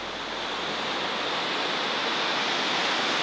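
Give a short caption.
Waterfall.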